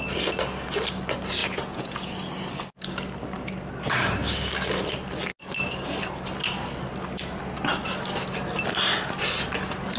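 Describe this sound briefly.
A person eating mutton with his hands: scattered wet chewing, slurping and smacking sounds as he bites and sucks meat off the bone, over a steady low hum.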